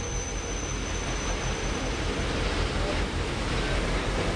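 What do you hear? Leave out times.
Kuranda Scenic Railway train running over a curved steel trestle bridge, heard from one of its carriages: a steady low rumble of wheels on rail.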